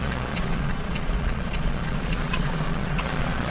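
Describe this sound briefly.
Volvo FE 320 lorry's diesel engine running steadily.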